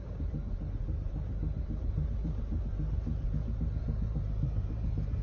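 Steady low rumble of a vehicle moving through a flooded road in torrential rain, with an even hiss of rain and water.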